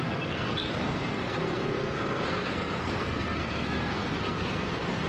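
Riding noise on a Yamaha scooter in city traffic: steady wind rush on the microphone over the scooter's engine and the surrounding traffic.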